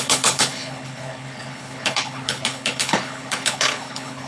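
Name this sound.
hammer and chisel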